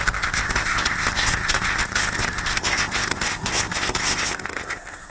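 Electric motor and propeller of an E-Flite Pitts RC model plane, heard through the onboard camera, running loud and steady at high power, with crackles and wind buffeting on the microphone. The motor's steady hum drops away and the sound gets quieter about four seconds in.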